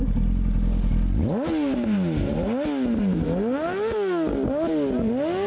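Motorcycle engine idling, then revved hard from about a second in: about five throttle blips, the pitch climbing and falling with each, roughly one a second.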